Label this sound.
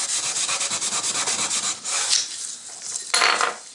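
sanding block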